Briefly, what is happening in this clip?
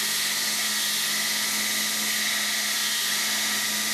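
Belt grinder running steadily.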